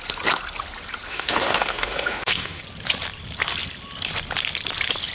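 Small spring-fed stream trickling and splashing down a wooded hillside, with irregular crunching footsteps through dry leaves and twigs.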